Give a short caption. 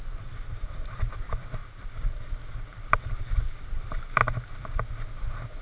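Mountain bike ridden over a rough dirt trail, heard from a helmet-mounted camera: a steady low rumble of wind and jolting on the microphone, with scattered clicks and rattles from the bike and the ground.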